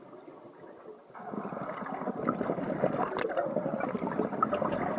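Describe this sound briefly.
Scuba regulator exhaust bubbles as a diver breathes out underwater.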